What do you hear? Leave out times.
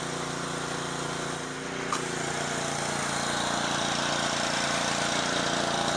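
Honda GCV190 single-cylinder engine of a gas pressure washer running steadily under load, with the hiss of high-pressure water spraying through a surface cleaner on concrete.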